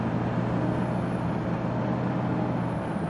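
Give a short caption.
A 2001 Gillig Phantom bus's Detroit Diesel Series 50 engine running steadily.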